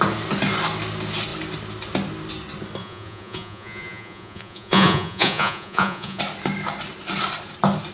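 Metal spoon stirring and scraping dry maida flour in a steel bowl as water is worked in for a thick batter, with scattered clinks of metal on the bowl. A sharp metal clink comes about five seconds in, followed by more quick spoon taps and scrapes.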